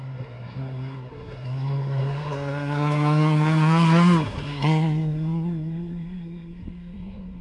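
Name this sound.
rally car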